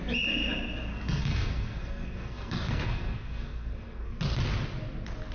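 A referee's whistle blows once, a steady high tone of about a second. Then a volleyball thuds three times, about a second and a half apart.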